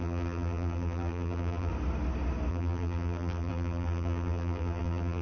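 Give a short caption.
Steady, low diesel drone from a train standing at the station platform.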